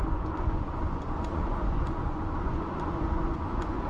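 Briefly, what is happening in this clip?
Riding noise from a fat-tire e-bike on a road.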